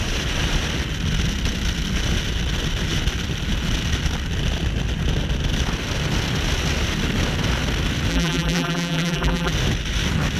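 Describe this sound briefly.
Freefall wind rushing over an action camera's microphone: a loud, steady rush of air with no break.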